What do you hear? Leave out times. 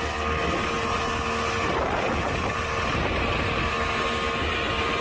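Fishing boat's motor running steadily at speed, a constant engine drone under water rushing past the hull, with wind buffeting the microphone.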